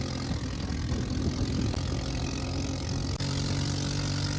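GY6 go-kart's single-cylinder four-stroke engine running under way, driving through the CVT and its newly replaced centrifugal clutch. The engine note is uneven and shifting at first, then holds steady from about three and a half seconds in. The kart is back to running great.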